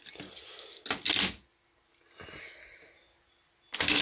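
Light plastic clicks and knocks as die-cast Hot Wheels cars are handled and set on an orange plastic track. Near the end a loud, steady rattling rumble starts suddenly: the cars rolling down the plastic track.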